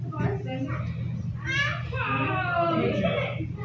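Indistinct voices in a room, then about two seconds in a young child's high-pitched, drawn-out vocalization that falls in pitch.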